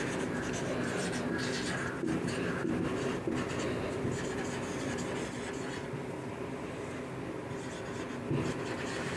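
Marker pen writing on a whiteboard: faint scratching strokes as a phrase is written, with a few slightly louder strokes along the way.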